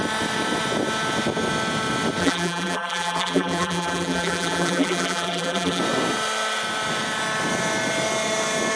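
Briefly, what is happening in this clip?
Radio-controlled scale model helicopter built as Airwolf (a Bell 222) flying: its engine and rotors give a steady whine made of several even tones.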